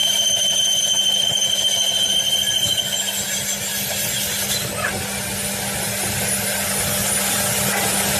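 Power tool running in metalwork: a steady high whine over a low hum. The whine fades out about three seconds in, leaving a steady hiss.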